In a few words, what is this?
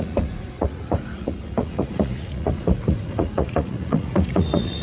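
car door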